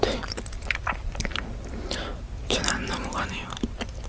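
Close-miked chewing of peeled hard-boiled egg, with many small wet mouth clicks.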